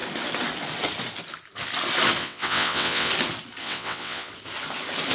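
Packaging being unwrapped by hand: paper and plastic wrapping rustling and crinkling in bursts, with short pauses between handfuls.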